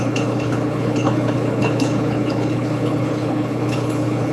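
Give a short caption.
Steady low hum of a kitchen appliance, with a few light clinks of a metal spoon stirring a cornstarch-and-water slurry in a small bowl.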